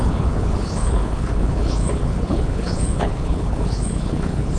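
A bird calling faintly in the background, a short rising chirp about once a second, over a steady low hum.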